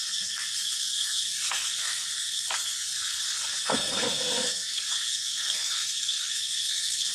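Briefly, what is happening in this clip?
Steady high-pitched drone of insects.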